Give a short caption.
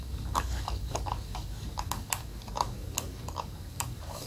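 Comb, clips and a flat iron working through sections of hair during the pressing stage of a magic straight perm: faint, irregular small clicks and crackles over a low steady hum.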